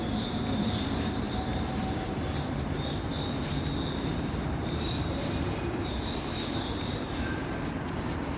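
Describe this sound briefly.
Steady city street ambience: a low traffic rumble with a faint high-pitched whine that comes and goes.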